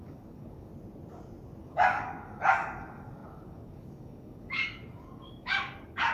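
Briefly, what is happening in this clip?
Small dog barking repeatedly at a deer confronting it, about sixteen barks in irregular runs of one to four with short pauses between.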